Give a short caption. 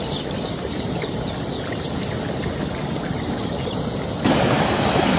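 Wind on the microphone over water in a tidal channel.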